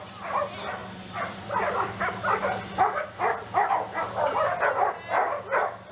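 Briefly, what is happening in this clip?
Dogs barking continuously, many rapid overlapping barks with hardly a pause, over a faint steady low hum.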